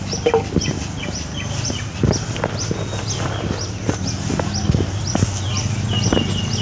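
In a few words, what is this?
bird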